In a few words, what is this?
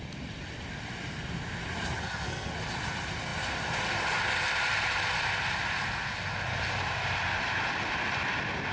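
jet engine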